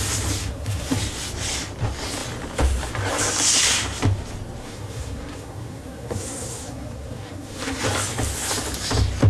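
Soft rustling and handling noise with a few light knocks, the loudest about nine and a half seconds in, over a low steady hum.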